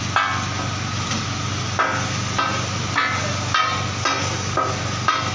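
Two metal spatulas striking a large flat tawa as they chop raw minced beef (katakat). There are about ten sharp, ringing clanks at an even pace of nearly two a second, over a steady low hum.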